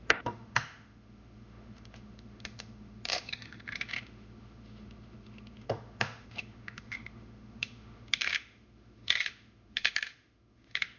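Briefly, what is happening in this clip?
A run of sharp clicks and taps of kitchen utensils on a plate and pan.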